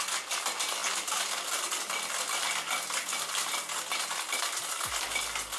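Ice cubes rattling hard inside a metal cocktail shaker during a fast, vigorous hard shake: a dense, continuous clatter.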